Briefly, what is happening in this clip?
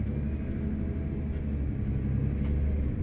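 Mercedes-Benz Citaro city bus's diesel engine running at a standstill.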